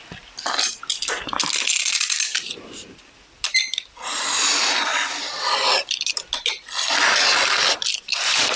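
A snap-off utility knife drawn along a steel ruler, slicing through paper in two long scratchy strokes. Earlier there is a quick run of small clicks and one sharp click.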